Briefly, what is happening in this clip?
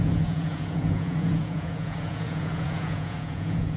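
Fishing boat's engine running steadily under way.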